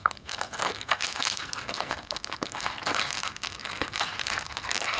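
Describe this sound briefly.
Clear cellophane candy bag crinkling in the hands as its gathered neck is handled and tied with a ribbon.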